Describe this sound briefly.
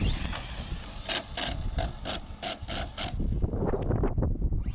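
Team Associated Rival MT10 RC monster truck's brushless electric motor whining as it revs and speeds across grass.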